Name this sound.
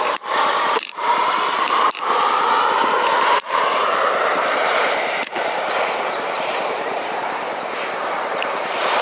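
rifle shot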